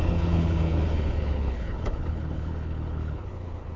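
Triumph Tiger 1050's three-cylinder engine running at a steady speed, then easing off and getting quieter about three seconds in. A single sharp click near the middle.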